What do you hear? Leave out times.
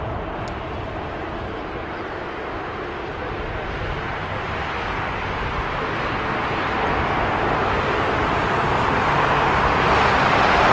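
Boeing 737-800 converted freighter's CFM56-7B jet engines at taxi power, a steady rushing hum.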